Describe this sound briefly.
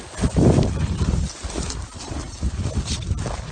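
Footsteps crunching through dry grass and sagebrush at an irregular pace, with brush rustling against clothing. A low rumble sits on the phone's microphone throughout.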